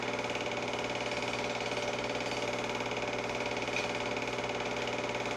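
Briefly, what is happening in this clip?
Film projector running steadily: an even motor whir and mechanical clatter.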